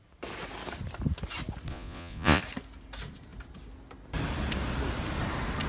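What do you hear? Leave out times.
A sharp knock.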